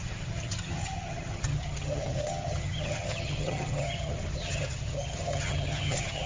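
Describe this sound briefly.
Pigeons cooing in a run of repeated low phrases, with a few higher bird chirps, over a low steady rumble.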